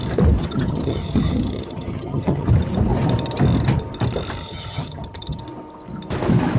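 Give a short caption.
Spinning reel clicking and whirring as a hooked fish pulls on the bent rod, with irregular knocks.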